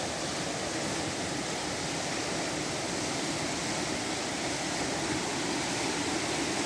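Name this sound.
stream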